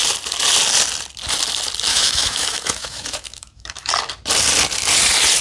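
Crinkly plastic wrapper from a mini-doll blind box being crumpled and handled, with a brief lull about three and a half seconds in.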